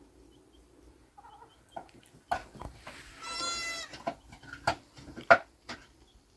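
A single short bleat from a farm animal about three and a half seconds in, among scattered faint knocks and taps; the sharpest knock comes a little before five and a half seconds in.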